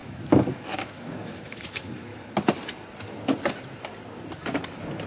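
Footsteps and scuffs on a hard floor as a woman walks out through a doorway: a handful of irregular knocks, the loudest about half a second in, over a low background rumble.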